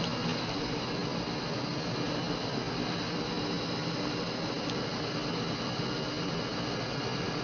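Steady hum and hiss of room air conditioning running, with a faint click about four and a half seconds in.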